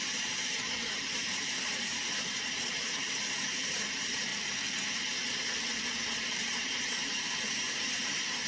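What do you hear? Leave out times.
Countertop glass-jug blender running steadily and loudly, puréeing fresh mint, coriander, tomatoes and chillies into a smooth green chutney.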